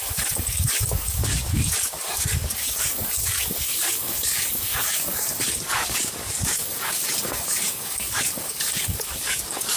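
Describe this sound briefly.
Footsteps on a dirt road, walking at a steady pace.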